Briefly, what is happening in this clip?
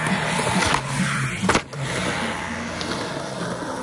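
Skateboard wheels rolling over concrete, broken by sharp clacks of the board hitting the ground.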